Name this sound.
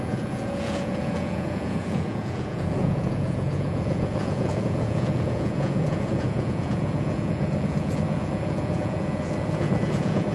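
bus engine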